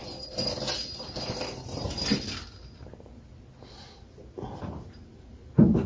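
Kittens playing on a hard floor: light scuffles and taps of paws, with one louder thump near the end.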